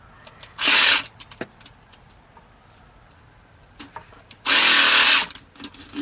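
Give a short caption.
Battery-powered pumpkin carving saw running in two short bursts.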